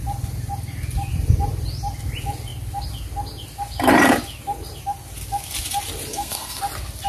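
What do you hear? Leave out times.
Outdoor birdsong: many short, high chirps scattered throughout.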